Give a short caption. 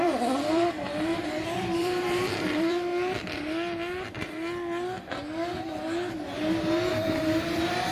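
Nissan GT-R R35 drift car with a swapped turbocharged RB34DET inline-six, drifting hard: the engine runs high with its pitch wavering up and down as the throttle is worked, over tyre squeal.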